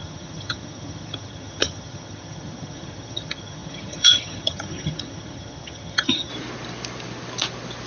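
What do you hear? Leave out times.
Eating sounds.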